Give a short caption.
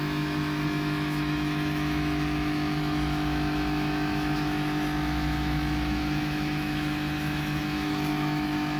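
Steady hum of running aquarium equipment, its pitch unchanging throughout.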